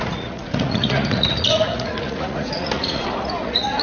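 A basketball bouncing on a gym's hardwood floor as it is dribbled, with people talking nearby.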